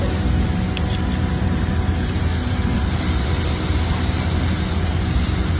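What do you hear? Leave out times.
A steady low hum runs throughout.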